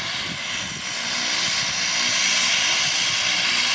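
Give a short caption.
Cessna 208B Grand Caravan EX amphibious floatplane's turboprop engine and propeller running at taxi power: a steady turbine whine over the propeller drone, its pitch shifting slightly as the plane moves.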